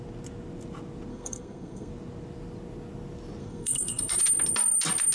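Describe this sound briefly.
Metal-on-metal clinks and clicks as a dial test indicator and its holder are set up on a metal lathe's tool post.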